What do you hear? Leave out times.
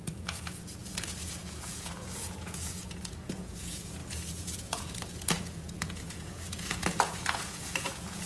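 Hands crushing a block of dry reformed sand with a chalky crust: irregular crisp cracking and crunching, with loose sand crumbling and trickling.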